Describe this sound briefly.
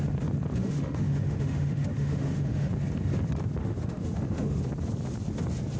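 A 1991 Johnson 20 hp two-stroke tiller outboard running at full throttle on a 14-foot aluminum boat, with wind buffeting the microphone.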